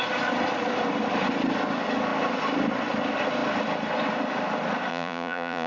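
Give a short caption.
Eurocopter EC135 air ambulance helicopter climbing away after takeoff: steady rotor and turbine noise whose tones slowly glide in pitch as it moves off.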